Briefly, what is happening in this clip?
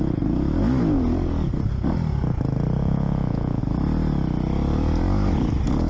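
Enduro motorcycle engine pulling at low revs, the throttle opening and closing as the bike climbs a wet, rocky creek bed, with scattered knocks and clatter from the tyres and bike over stones.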